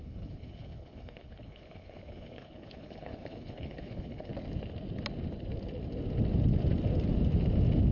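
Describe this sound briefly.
Wind rushing over a helmet camera's microphone while a mountain bike rolls down a dry dirt trail scattered with leaves, the tyres running over the loose ground.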